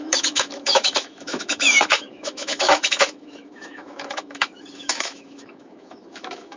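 Clicks, knocks and clatter of tools handled on a wooden workbench as a cordless drill is set down and a steel bar clamp is loosened and lifted off a pine frame, with a short scrape about five seconds in.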